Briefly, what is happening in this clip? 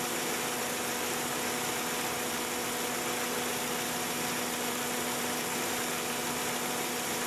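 Dodge Neon four-cylinder engine idling with a cylinder-one misfire, with the steady whine and rushing air of its electric radiator cooling fan.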